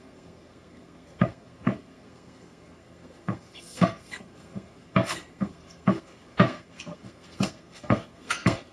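Knife sawing horizontally through a slab of soft Hawaiian sweet rolls on a cutting board: a run of short, irregular scraping strokes, about two a second, starting about a second in.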